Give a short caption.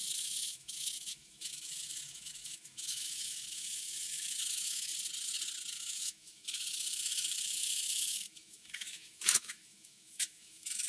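Felt-tip marker nibs rubbing across paper in strokes, a faint scratchy hiss that comes and goes in stretches, with a few sharp clicks between them.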